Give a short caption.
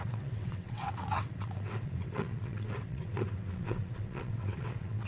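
Powdery ice crunching and crackling as gloved hands squeeze and crumble a packed lump of it.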